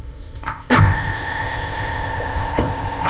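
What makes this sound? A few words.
lathe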